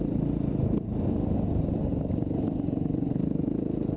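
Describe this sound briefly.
Dirt bike engine running hard on the trail, its revs rising and falling with the throttle, heard close up from a helmet-mounted camera.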